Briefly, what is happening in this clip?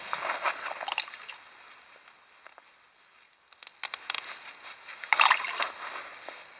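Two bursts of rustling and light pattering as handfuls of loose carp bait are thrown into the margin of the lake.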